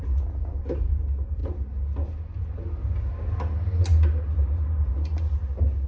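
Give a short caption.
Scissors snipping dry, browned leaves off a peace lily, heard as a few scattered sharp clicks with leaf rustling between them. A steady low hum runs underneath.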